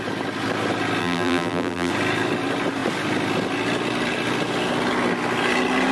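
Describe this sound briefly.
Long-tail boat's engine running steadily under way, with wind on the microphone and water rushing past the hull.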